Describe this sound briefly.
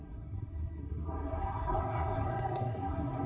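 Freight train led by BC Rail diesel locomotive 4652 approaching and passing.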